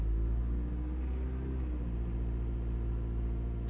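Bus diesel engine running under way, heard on board: a loud, steady low drone whose note shifts about two seconds in. The bus has a leaking turbo.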